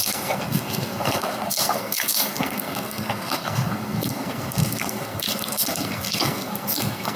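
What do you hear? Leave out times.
Buckwheat noodles being slurped and chewed by two people: wet mouth clicks and smacks throughout.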